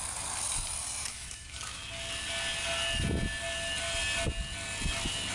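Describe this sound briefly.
Battery-powered toy trains running on their tracks: a steady whirring rattle of small motors, gears and wheels.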